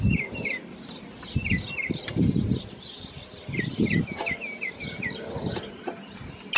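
Birdsong: a songbird repeats quick, short chirps over and over. Under it are soft low bumps and rustles as gloved hands work the spring-wire brake pad spreader clips on the caliper bracket. One sharp metallic click comes near the end and is the loudest sound.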